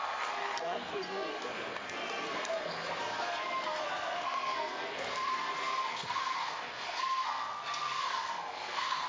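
Basketball game on a hardwood gym floor: a ball being dribbled and sneakers squeaking in short chirps again and again, over a steady murmur of crowd voices.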